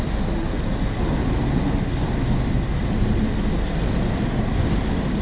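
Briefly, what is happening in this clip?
Laser cutting machine running as its head traces printed shapes on a sheet: a steady machine and fan noise with no change in pitch.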